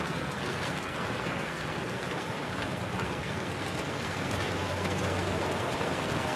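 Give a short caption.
Steady rain falling, an even hiss.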